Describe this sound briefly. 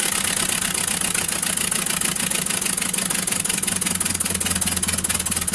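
Scratch-built two-cylinder, double-acting oscillating (wobbler) model engine running at speed on compressed air.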